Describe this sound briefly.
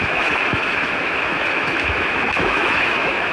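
Small rocky creek running steadily.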